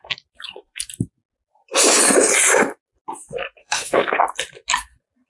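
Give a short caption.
Close-up eating sounds of spicy black-bean instant noodles: about six loud slurps as mouthfuls of noodles are drawn in, with wet chewing and small clicks in between.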